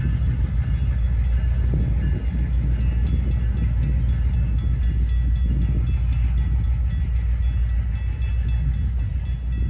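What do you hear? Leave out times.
Diesel locomotive pulling a passenger train away from the station, its engine running with a loud, steady low rumble as the coaches roll past.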